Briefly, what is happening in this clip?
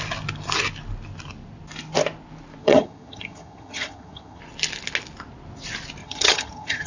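Aged, bubbly slime being pulled out of a plastic tub and squeezed in the hands.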